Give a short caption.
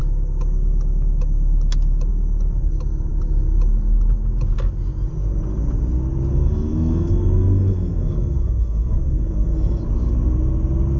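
Volkswagen Golf VII 1.6 TDI four-cylinder turbodiesel driving on the road: a steady low rumble of engine and road noise. The engine note rises and falls several times as the car speeds up and eases off.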